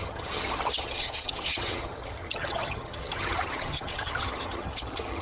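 Irregular sharp splashes and trickling water from a hooked fish being played at the surface, over a low wind rumble.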